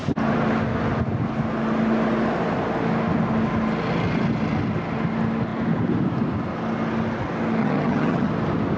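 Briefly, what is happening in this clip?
Motorboat engine running at cruising speed with a steady droning hum, over the wash of water off the hull.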